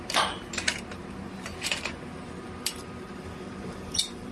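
A few scattered metallic clinks and clanks, about five in all, as the rebar coupler wrench is handled and clamped against steel rebar, over a steady low hum. The wrench's motor is not running.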